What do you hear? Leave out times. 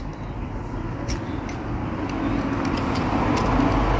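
Small clicks and scrapes of a screwdriver turning the terminal screws of a lamp holder while the wires are fastened.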